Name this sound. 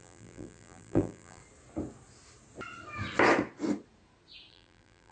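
knife chopping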